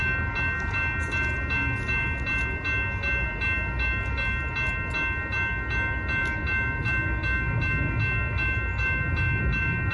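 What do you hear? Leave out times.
Railroad crossing bell ringing steadily with quick, evenly repeated strikes while the crossing is active, over a low rumble.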